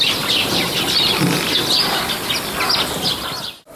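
Small birds chattering: many faint, short chirps overlapping, stopping abruptly near the end.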